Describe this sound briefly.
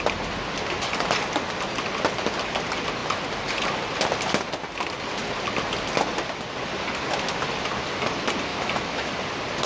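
Hailstorm: hail and rain falling on a street and parked cars, a dense steady hiss studded with many small sharp clicks of hailstones striking.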